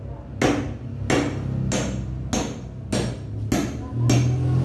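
Claw hammer driving a nail through a 2x2 wooden batten laid on the floor, with about eight sharp strikes at a steady pace of roughly one every 0.6 seconds.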